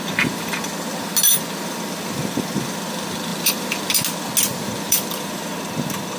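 Light metal clicks and clinks of a steel T-slot clamp, nut and bolt being handled and fitted on a milling machine table while the workpiece is clamped down. There are about a dozen small sharp clicks scattered over a faint steady background, the loudest about a second in.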